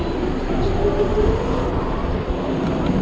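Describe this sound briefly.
Steady wind and road noise of a Dualtron Thunder electric scooter riding through city traffic.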